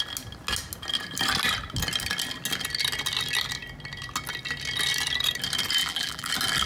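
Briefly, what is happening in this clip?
Kitchen sounds: a run of sharp clinks and taps of dishware.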